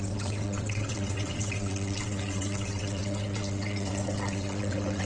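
Water trickling and dripping out of an aquaponic grow bed's siphon drain into the fish tank, the sign that the siphon is flowing again. A steady low hum runs underneath.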